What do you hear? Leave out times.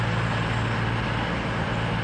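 A CrossCountry Class 220 Voyager diesel-electric train's underfloor diesel engines running as it moves away along the track: a steady low engine hum over the rumble of wheels on rail.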